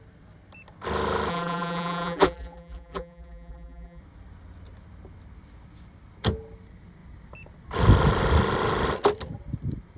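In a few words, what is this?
sewing machine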